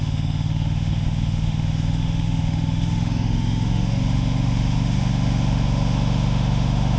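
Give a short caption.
Polaris Sportsman 850 ATV's twin-cylinder engine running steadily as the quad is ridden across a field at low speed.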